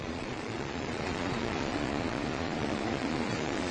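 Steady hissing noise of a working milking parlour, its milking machines running with the units attached to the cows.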